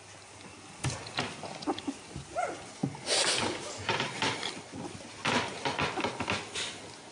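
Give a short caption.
Young puppies squeaking softly as they crawl about on fleece bedding, with scattered short rustles and clicks as the mother dog climbs into the whelping box to nurse them.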